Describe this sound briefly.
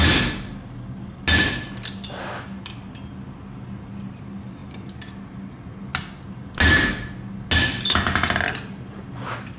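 Blacksmith's hammer forging iron by hand. A few single heavy blows come first.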